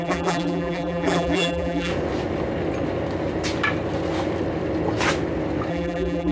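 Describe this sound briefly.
Several sharp metal clanks from a bench vise and pipe wrench as a hot rail spike is clamped for twisting.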